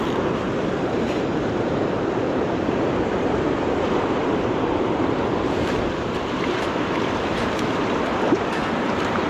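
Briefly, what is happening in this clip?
Steady rush of a fast river running over rocks.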